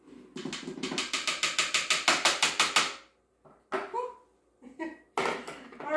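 Icing sugar being tipped and shaken out of a plastic bowl into a stand mixer's steel bowl: a quick run of rhythmic taps and scrapes lasting about three seconds, getting faster toward the end. About five seconds in comes a single knock as a bowl is set down on the counter.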